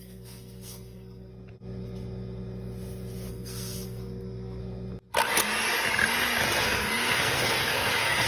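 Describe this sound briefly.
A few knocks and a steady low hum.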